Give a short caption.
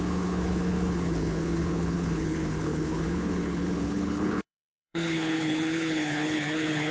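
Small gas engine of a Hud-son bandsaw sawmill running steadily. After a sudden cut, a Husqvarna chainsaw running under load as it rips lengthwise along a log.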